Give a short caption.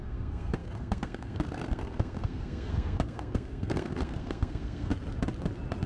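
Fireworks display: a dense, unbroken run of bangs and crackles over a continuous low rumble.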